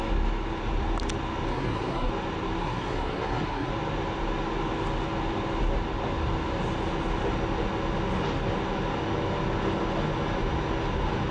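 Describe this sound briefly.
Long-distance passenger train rolling along, heard from inside its rear carriage.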